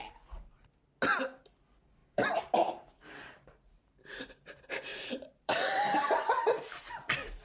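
A person coughing several times: a sharp cough about a second in, two more close together around two and a half seconds, and a longer, louder run of coughing from about six seconds.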